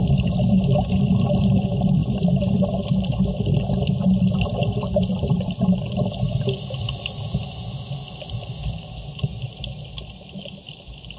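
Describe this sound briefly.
Underwater audio of a scuba diver's exhaled bubbles rumbling in two long bursts.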